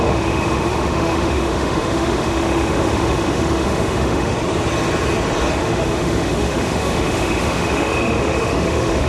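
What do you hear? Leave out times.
Steady loud drone of aircraft or ground-equipment engines beside a parked Boeing 747 jet, with a faint high whine that comes and goes.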